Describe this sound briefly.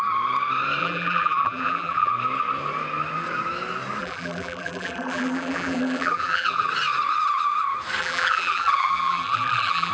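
BMW E30 sliding around a cone slalom: its tyres squeal in a long, wavering screech while the engine revs rise and fall again and again.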